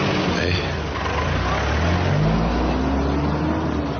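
A car engine running as the car pulls away, its pitch rising as it accelerates.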